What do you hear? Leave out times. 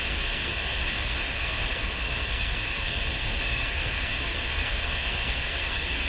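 High-flow river water pouring over a diversion dam's spillway gates and churning in the pool below: a steady, even rush of falling water with a low rumble underneath.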